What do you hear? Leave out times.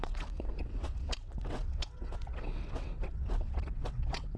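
Close-miked crunching and chewing as breaded fried rings are bitten.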